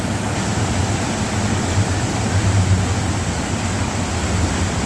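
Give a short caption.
Steady splashing and hiss of fountain jets falling into an ornamental pool.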